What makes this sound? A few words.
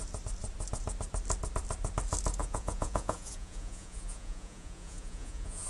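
pencil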